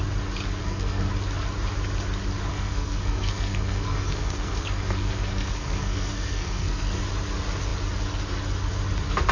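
Chunks of kingfish frying gently in oil in a non-stick pan, a steady soft sizzle with a few small pops. A steady low hum runs underneath.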